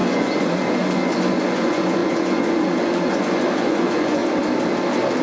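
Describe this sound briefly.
Electric cogwheel (rack) train running at a steady speed, heard from inside the driver's cab: a continuous drone of motors and running gear with steady low hum tones and no breaks.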